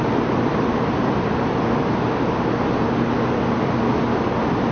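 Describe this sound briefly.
Steady background noise of an enclosed high-speed rail station platform, with a faint low hum running through it; no train is moving.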